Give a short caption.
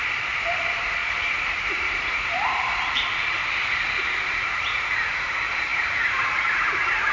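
Tropical forest ambience: a steady dense chorus of calling animals.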